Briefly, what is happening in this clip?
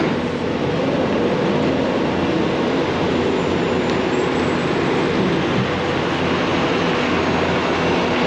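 Heavy diesel demolition machinery running steadily, a tracked excavator working a rubble pile.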